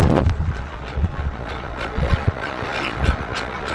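Low steady rumble with irregular soft knocks from an aluminium pot of rasam heating on the stove, opened by a loud bump about a quarter-second in.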